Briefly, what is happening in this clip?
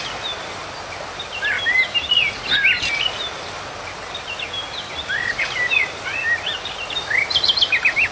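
Small songbirds chirping and trilling in clusters of quick high notes with short lulls between, over a steady background hiss.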